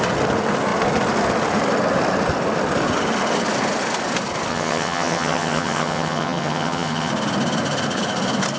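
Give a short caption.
Miniature train running behind a Maxitrak Alice live-steam quarry Hunslet locomotive, heard from on board: wheels rattling and clicking over the track with a steady rush of noise.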